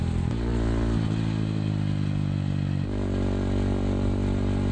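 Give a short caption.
Yamaha WR155R's single-cylinder four-stroke engine running through a Norifumi Rocket 4 aftermarket exhaust while the bike is ridden.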